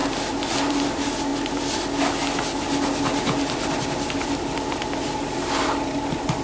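Terrycloth towel rubbing a wet cat's fur dry: a soft, continuous scratchy rustle over a steady low hum.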